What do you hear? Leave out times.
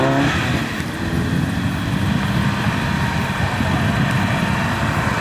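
Renault Clio RS four-cylinder engine revving and easing off as the car is driven hard through a cone slalom.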